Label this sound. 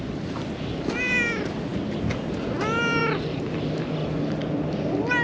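cat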